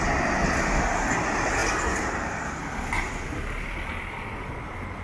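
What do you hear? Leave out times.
Tatra KT4 articulated tram passing close by.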